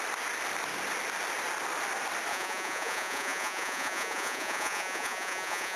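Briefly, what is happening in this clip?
Steady applause from a large crowd of spectators, many hands clapping at an even level.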